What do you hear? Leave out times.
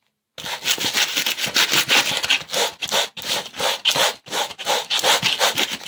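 Fabric ballet flat being scraped hard against rough surfaces in fast back-and-forth strokes, a rasping, sawing scrape that wears down the shoe. The scraping stops dead for short silences a few times.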